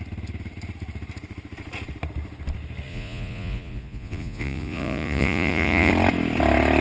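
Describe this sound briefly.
Dirt bike engine running close by while riding a rough trail.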